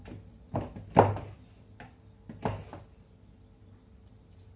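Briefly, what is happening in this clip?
Kitchen utensils clinking and scraping: a metal ladle scraping and knocking in a cooking pot and a plastic funnel and glass jars knocking together as hot vegetables are spooned into the jars. Irregular clinks, knocks and short scrapes, a few of them sharp and loud.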